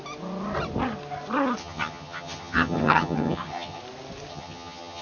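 Cocker spaniel puppies yipping and barking in play, a cluster of short, sharp yips in the middle.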